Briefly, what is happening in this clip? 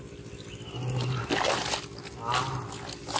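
Carp flapping in a plastic basin of shallow water, with several sharp wet slaps and splashes against the plastic.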